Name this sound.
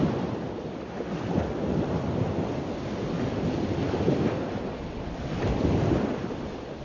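rushing noise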